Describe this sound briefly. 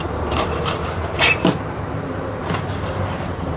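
Chinese cleaver chopping a split salted fish into pieces on a cutting board: a few sharp knocks.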